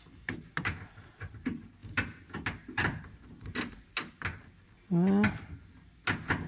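Torx driver clicking and scraping against the screw and the steel inner panel of a Ford Transit door as it is worked through an access hole: irregular short knocks and clicks.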